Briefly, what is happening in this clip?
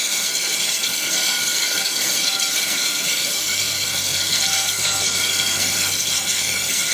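Wet mix macadam plant's aggregate feeder and belt conveyor running, a steady mechanical noise.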